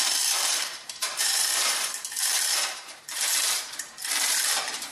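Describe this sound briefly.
Manual chain hoist being worked hand over hand, its steel hand chain rattling and clinking through the hoist with each pull. A short run of pulls comes first.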